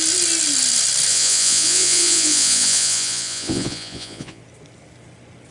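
Lego electric motor spinning the fan of a model jet engine with a steady high whirr, which winds down and stops about three and a half seconds in, followed by a few clicks and knocks.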